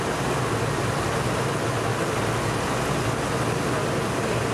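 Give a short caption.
John Deere 7710 tractors' six-cylinder diesel engines working under load while packing a maize silage clamp, their pitch rising and falling as they climb and come back down the heap.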